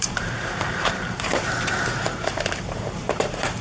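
Light handling noise of paper notebook inserts and a leather notebook cover being moved and fitted, with a few sharp clicks and taps spread through.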